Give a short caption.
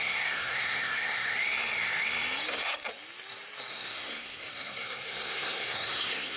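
Angle grinder fitted with a core-drill bit boring a hole into a stone stair step.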